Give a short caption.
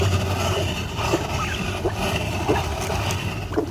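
Quail calling softly from a huddled group of adults and chicks.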